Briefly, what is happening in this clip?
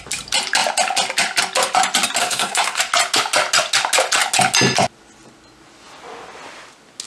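Two eggs being beaten by hand in a glass mixing bowl.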